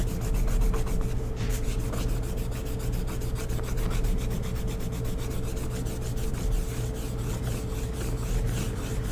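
Eraser rubbing over pencil lines on sketchbook paper in rapid back-and-forth strokes, erasing parts of a rose sketch.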